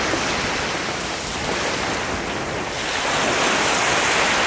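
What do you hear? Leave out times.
Small waves breaking gently on a sandy shore and washing up the beach.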